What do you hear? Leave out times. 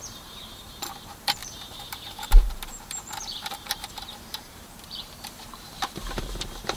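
Handling noises from a handheld OBD2 scan tool and its cable being readied and plugged in under the dash: scattered light clicks and plastic knocks.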